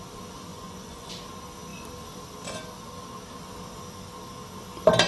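Steady low background hum with a faint thin tone running through it, with a short loud sound about five seconds in.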